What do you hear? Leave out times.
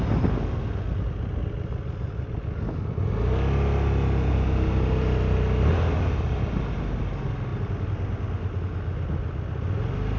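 Hyosung GT125R motorcycle's 125cc V-twin engine pulling away and riding, its note rising and falling several times as it goes up through the gears, heard from a helmet-mounted camera.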